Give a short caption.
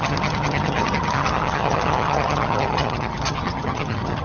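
A corgi panting right at a collar-mounted microphone, with many small clicks and rustles throughout.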